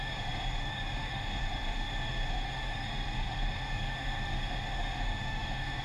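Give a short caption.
U-2 Dragon Lady's jet engine heard from inside the cockpit: a steady, loud rush with a low rumble and a constant high whine.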